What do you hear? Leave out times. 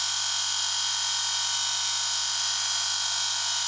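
Oil friction-test rig running under a 1 kg load: an electric motor spins a shaft while a steel test sample is pressed against it in Amsoil European Car Formula 5W-30 oil. The sound is a steady motor hum under a loud, even hiss of metal rubbing on oiled metal, unchanging throughout.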